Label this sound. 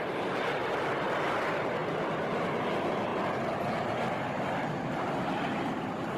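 jet aircraft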